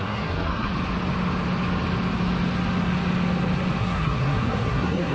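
New Holland TM165 tractor's six-cylinder diesel engine running at a steady speed, with an even, unchanging low hum.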